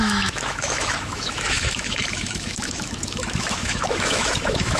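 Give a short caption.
Shallow muddy water splashing and sloshing in uneven bursts as fish are put into a woven basket held down in the water, with wading through the shallows.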